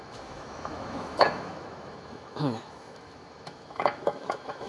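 Metal parts of a transfer case, its drive chain and gear, clinking as they are worked by hand into the case: one sharp clink about one and a half seconds in, then a quick run of light clicks near the end.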